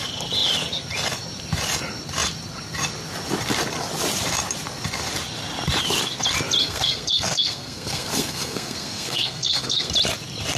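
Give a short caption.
A hand tool scraping and knocking into dry, stony soil as a trench is dug around a dragon fruit plant's roots.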